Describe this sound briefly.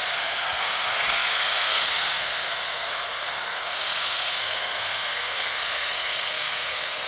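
Steam locomotive venting steam: a loud, steady hiss that slowly grows louder and stops abruptly.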